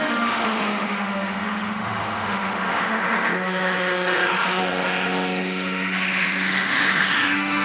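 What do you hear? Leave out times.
Cars driving at speed on a race track.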